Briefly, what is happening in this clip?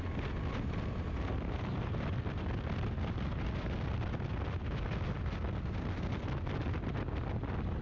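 Rental go-kart engine running at speed from onboard, under steady wind noise on the microphone.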